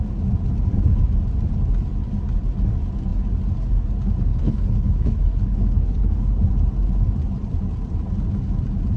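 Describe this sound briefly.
Car driving on a wet road.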